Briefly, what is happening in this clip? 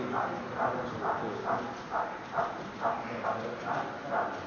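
Model steam tank locomotive running along the layout.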